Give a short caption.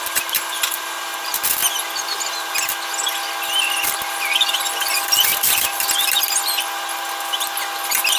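Metal spoons scraping and tapping as cookie dough is scooped and dropped in mounds onto a parchment-lined baking tray, a scattering of small clicks and scrapes.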